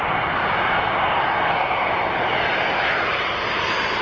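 Jet engines of a Boeing 787 Dreamliner on landing approach, passing low overhead: a loud, steady jet rush that swells up quickly at the start, with a faint whine dropping in pitch as the aircraft goes by.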